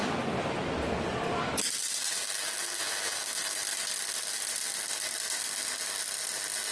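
Wire-feed welding arc on steel tube, a dense sputtering crackle that starts abruptly about one and a half seconds in and cuts off at the end. A few light clicks come before it.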